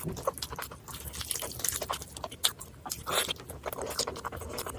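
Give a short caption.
Close-miked eating of chicken biryani and chicken leg pieces by hand: chewing and biting, with many short mouth clicks packed close together.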